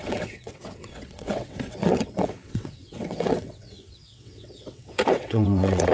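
Broken red bricks clattering and knocking against each other and the plastic bed of a toy dump truck as they are moved by hand, in a string of short irregular knocks. A sharp knock and a short low vocal sound come near the end.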